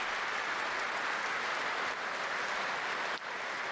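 Large audience applauding steadily, a dense even clatter of many hands clapping, with a brief dip about three and a half seconds in.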